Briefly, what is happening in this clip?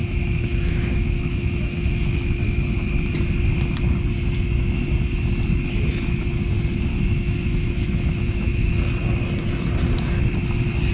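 Steady night chorus of crickets and other insects: an unbroken high trill with evenly repeating chirps above it, over the low rush of a wood campfire burning in a steel fire ring.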